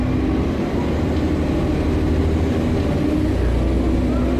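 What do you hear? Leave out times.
Onboard bus engine and drivetrain with a steady low rumble.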